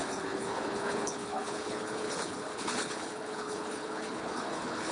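Cummins L10 diesel engine and ZF four-speed automatic gearbox of a Volvo Olympian double-decker bus running on the move, heard from inside the cabin, with a thin drivetrain whine that rises slightly in pitch and fades near the end.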